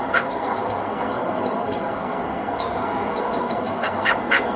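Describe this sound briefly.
Mallard quacking.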